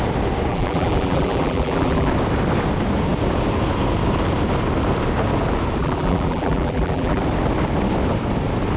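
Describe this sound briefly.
Steady wind rushing over the microphone, mixed with motorcycle engine and tyre noise, while riding at about 50 to 60 km/h.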